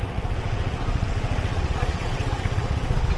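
Road vehicle noise: a steady low rumble, growing a little louder about two and a half seconds in.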